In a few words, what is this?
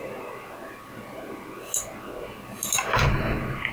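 computer mouse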